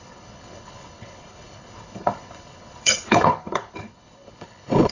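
Metal tablespoon clinking against a glass mixing bowl: one clink a little over two seconds in, then a quick cluster of clinks and knocks about a second later.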